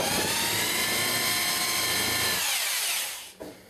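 Power drill running steadily at high speed for about three seconds, then winding down in pitch as it is let off. A couple of light knocks follow.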